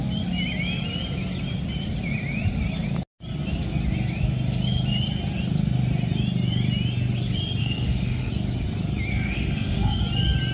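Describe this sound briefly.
Dawn chorus of many small birds chirping over a steady, rapidly pulsing insect trill, with a low rumble underneath.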